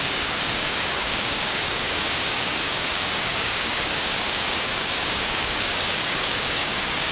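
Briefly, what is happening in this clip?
Loud, steady static hiss, stronger in the treble, with no other sound in it.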